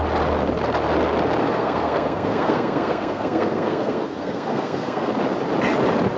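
Fast, muddy river rushing over rocks, a steady noise of running water, with a low rumble of wind on the microphone for the first couple of seconds.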